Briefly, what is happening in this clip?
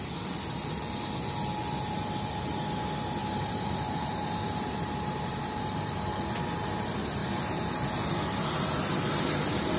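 Pet-feed pellet production machinery running: a steady mechanical drone from the extruder and conveyor line.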